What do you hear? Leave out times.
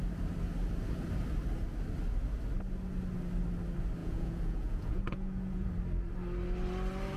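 McLaren 600LT Spyder's twin-turbo V8 heard from inside the open-top car at speed. The engine note climbs as the car accelerates through the gears.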